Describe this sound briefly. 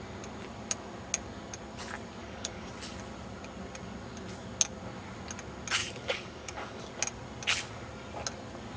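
Scattered, irregular sharp clicks and ticks over a steady faint hiss.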